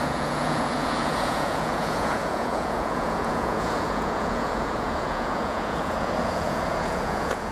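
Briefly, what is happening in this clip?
Class 158 diesel multiple unit pulling away under power, its diesel engines running with a steady rumble as its wheels run over pointwork.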